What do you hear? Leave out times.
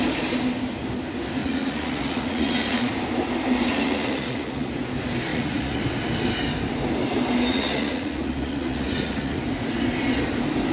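Double-stack intermodal freight train of container-laden well cars passing close by at steady speed.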